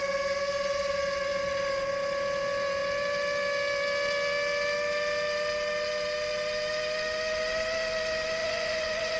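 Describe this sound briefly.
Motors and propellers of a Rekon 5 FPV quadcopter on a 6S battery, whining steadily in cruise, the pitch drifting slowly up and down with throttle.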